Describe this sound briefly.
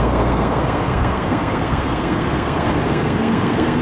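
Road traffic: several cars pass one after another, each swelling and fading over a steady background of traffic noise.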